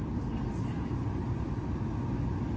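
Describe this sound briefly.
Cabin noise inside a Boeing 737-8 MAX: a steady, deep rumble of its CFM LEAP-1B jet engines and rushing air.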